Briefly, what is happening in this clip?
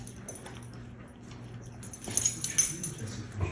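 Doberman puppy mouthing and chewing a lemon.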